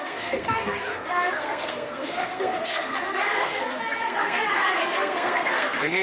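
Several voices talking at once: indistinct chatter of overlapping voices, with no single speaker standing out.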